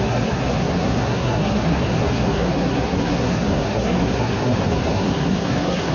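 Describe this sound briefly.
Heavy wind-driven rain in a storm: a steady, even rush of rain and wind with no breaks.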